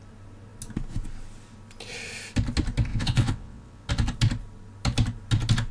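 Computer keyboard being typed on: a few scattered keystrokes, then quick runs of key clicks from about two and a half seconds in, as a name is typed into the software.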